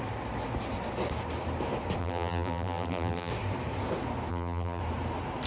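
Light handling noise from a sneaker and its box: soft scratching and rubbing with a few small clicks, close to the microphone.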